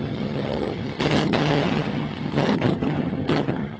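Artillery bombardment: a continuous rumble of shellfire with several sharper bursts breaking through, heard on an old film soundtrack.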